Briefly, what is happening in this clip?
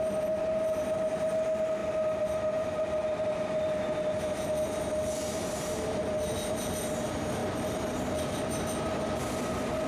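Electric passenger train moving along the platform: a steady, loud rumble of wheels on rails with a squeal held on one note.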